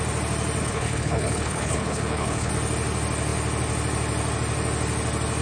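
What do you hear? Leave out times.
Heavy machinery running steadily: the engine and hydraulic pump of the car-baling setup.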